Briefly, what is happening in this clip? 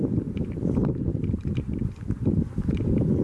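Wind buffeting a handheld camera's microphone: an uneven low rumble that rises and falls in gusts, with a few faint clicks scattered through it.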